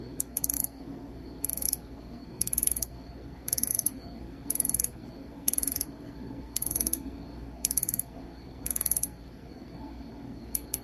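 Bronze MMI Cuttlechron dive watch's rotating bezel being turned step by step, its ratchet clicking in short quick runs about once a second, nine runs in all, then a few single clicks near the end. The clicks are faint.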